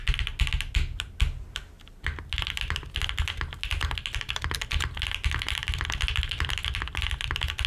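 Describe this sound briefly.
Continuous typing on a mechanical keyboard with lubed Durock L2 linear switches in a top-mount Freebird TKL with a POM plate, tape mod and GMK keycaps: rapid, dense keystrokes.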